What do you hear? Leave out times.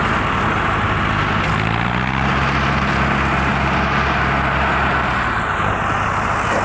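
Diesel engines of two Mahindra Arjun 555 tractors running under heavy load as they pull one mouldboard plough in tandem for deep ploughing.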